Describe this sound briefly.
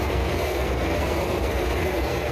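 NASCAR Cup stock cars' V8 engines racing past the grandstand, a loud, dense wall of engine noise.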